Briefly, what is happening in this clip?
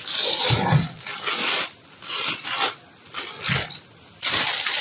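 Dried pork-casing sheet rustling and crackling in irregular bursts, with small clicks, as it is wrapped by hand around rolled raw pork belly.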